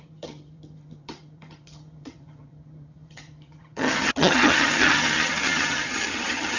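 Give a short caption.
Electric mixer grinder grinding soaked rice and urad dal into batter.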